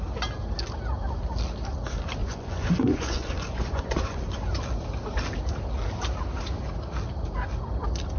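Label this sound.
dishes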